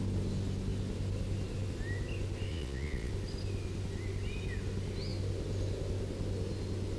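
Honey bees humming steadily over an open hive full of bees, with small birds chirping in short calls in the background, most of them between about one and a half and four and a half seconds in.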